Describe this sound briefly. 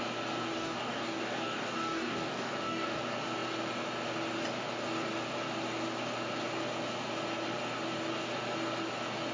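Steady mechanical hum, its low tone pulsing evenly.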